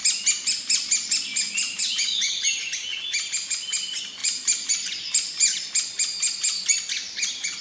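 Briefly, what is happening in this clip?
Great spotted woodpecker chicks begging from the nest hole.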